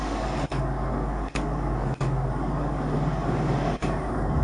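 EMD-built WDP4 diesel-electric locomotive's 16-cylinder two-stroke engine droning steadily as it hauls a passenger train, growing slightly louder as it approaches. The sound drops out briefly four times.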